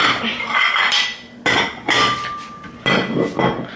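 Dishes and cutlery clattering in a series of about six sharp knocks and clinks as plates and utensils are handled, one clink ringing briefly about halfway through.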